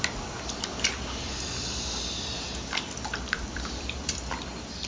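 Silicone spatula stirring gelatin powder into hot water in a nonstick saucepan: faint liquid stirring with scattered light clicks of the spatula against the pan.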